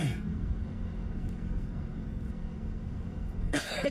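Steady low hum of a car's engine and tyres heard from inside the cabin while driving. A short vocal sound comes at the start, and about four seconds in a person coughs twice in quick succession.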